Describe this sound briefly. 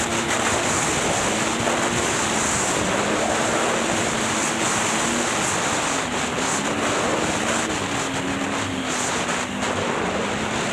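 Snowmobile engine running at speed.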